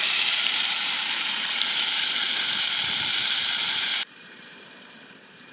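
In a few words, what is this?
sizzling food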